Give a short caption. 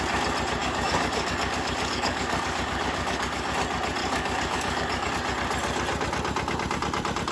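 The diesel engine of a Mitsubishi MT372 compact tractor, running steadily.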